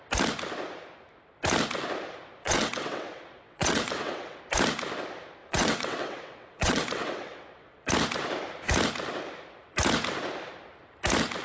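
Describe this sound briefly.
AR-15 semi-automatic rifle firing single shots, about two dozen, each one trailing off in an echo.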